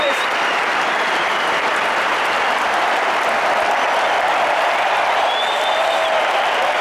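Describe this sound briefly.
Large concert audience applauding and cheering steadily in a big hall.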